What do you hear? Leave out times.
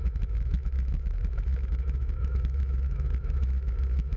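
Wind buffeting the microphone of a handlebar-mounted camera on a moving road bike: a steady, loud, low rumble.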